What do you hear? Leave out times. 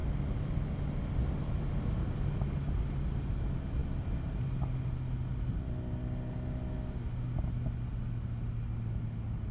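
BMW S1000RR inline-four accelerating hard through upshifts.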